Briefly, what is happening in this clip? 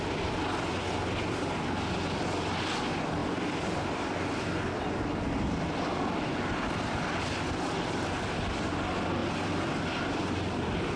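Boeing 787-10's Rolls-Royce Trent 1000 turbofans at takeoff thrust: a steady, loud jet engine noise through the takeoff roll, liftoff and climb-out.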